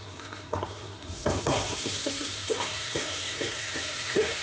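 Marinated chicken wings and their olive-oil marinade dropping from a steel bowl into a hot sauté pan: a few thuds, then sizzling that starts about one and a half seconds in. Over the sizzle, a silicone spatula scraping out the steel bowl gives a string of short squeaks.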